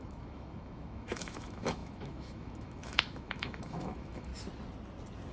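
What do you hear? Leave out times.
Small dog playing with a ball on concrete: scattered clicks and scuffs.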